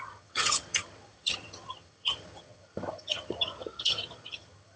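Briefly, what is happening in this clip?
Close-miked eating: a man chewing and sipping soup from a spoon.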